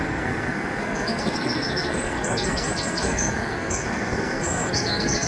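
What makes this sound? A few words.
songbird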